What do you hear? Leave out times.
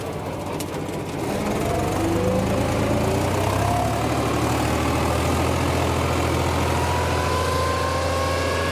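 International Harvester tractor's diesel engine running steadily.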